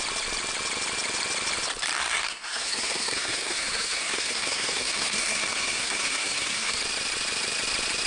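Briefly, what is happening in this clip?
Cordless drill spinning over a Jerry Howell V-twin model petrol engine: a steady high whine from the drill with the engine's rapid rhythmic chatter beneath, and no firing. The engine is flooded and kicking fuel out.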